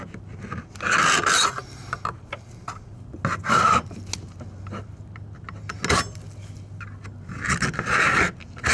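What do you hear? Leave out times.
A kitchen knife punching into and prying open the lid of a tin can.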